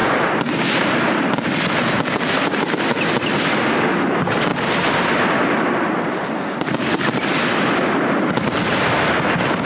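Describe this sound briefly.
Aerial fireworks display: shells bursting high in the sky in an unbroken barrage, many loud bangs overlapping in quick succession.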